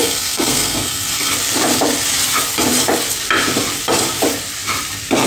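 Wooden spatula stirring and scraping broken rice and sautéed vegetables around a pressure cooker pan over a steady sizzle of hot oil, in irregular strokes, with one sharper scrape about three seconds in.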